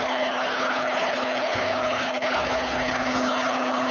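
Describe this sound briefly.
Handheld hair dryer blowing on a wet cat: a steady rushing air noise with a steady hum.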